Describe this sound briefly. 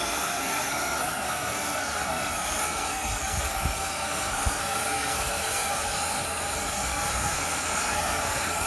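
Small gas turbine of a radio-controlled jet helicopter, a scale Airbus EC-135, running on the ground.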